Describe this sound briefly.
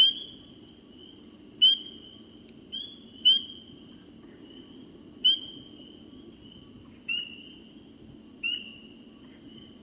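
Spring peepers calling.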